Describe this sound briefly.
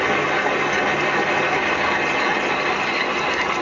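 TV-7M school lathe running with a twist drill cutting a pilot hole through a steel angle.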